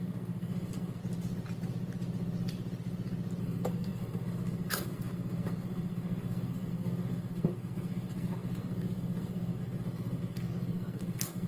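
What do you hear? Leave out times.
Chewing and eating rice by hand, with a few sharp clicks against a plate, over a loud steady low hum.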